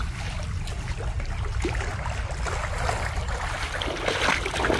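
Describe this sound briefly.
Calm seashore at high tide: a soft, steady wash of water at the pebble shore over a low rumble of wind on the microphone.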